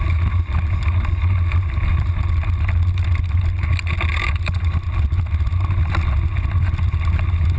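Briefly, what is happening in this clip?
Steady low rumble of wind buffeting and motion noise on a camera microphone moving fast along a forest trail.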